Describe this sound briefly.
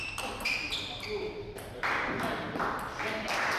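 Table tennis ball clicking off the table and the players' rackets in quick alternation, with a short high ring on each hit.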